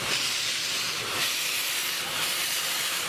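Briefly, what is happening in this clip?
Steam locomotive hissing steadily as steam escapes.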